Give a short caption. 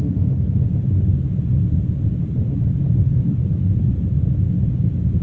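Steady low rumble of an airliner cabin in flight: jet engines and airflow droning evenly.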